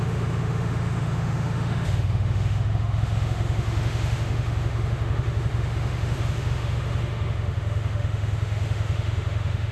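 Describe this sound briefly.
Tractor engine running at idle with a steady low hum.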